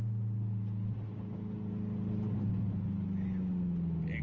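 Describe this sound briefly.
Honda Civic Type R's 1.6-litre VTEC four-cylinder engine heard loud from inside the cabin while driving.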